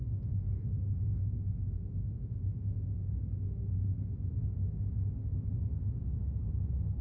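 Steady low rumble of a car driving along, road and engine noise heard from inside the moving car.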